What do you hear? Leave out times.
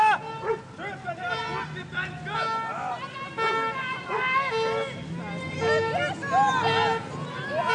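Several voices crying out and wailing over one another.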